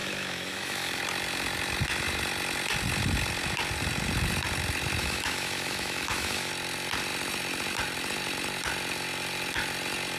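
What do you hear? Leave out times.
Chainsaw idling steadily after being revved and let off.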